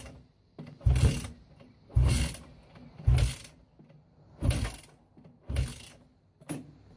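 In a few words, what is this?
motorcycle kickstart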